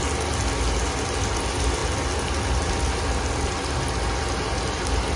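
Steady sizzling hiss, typical of food frying in a pan on the stove, with a faint low hum underneath.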